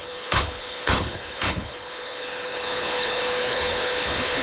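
Bissell stick vacuum's motor running with a steady whine, while four sharp knocks about half a second apart land in the first two seconds; after the knocks stop the motor's rushing sound grows a little louder.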